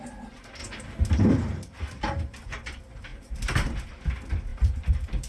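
A large white dog making short vocal sounds, the loudest about one and a half seconds in, with knocks and scuffling around it.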